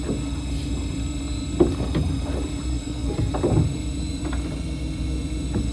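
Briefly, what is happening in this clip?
A fishing boat's engine hums steadily, with small splashes and knocks against the hull.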